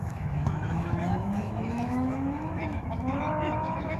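A vehicle engine accelerating, its pitch rising steadily for about two seconds through the middle, over a steady low rumble, with voices in the background.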